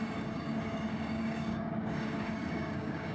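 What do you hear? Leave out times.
A long Union Pacific freight train rolls past on a downgrade, its mid-train distributed-power diesel locomotives helping hold the train back. Their steady hum sits over the rolling noise of steel wheels on rail, with a thin high ringing above.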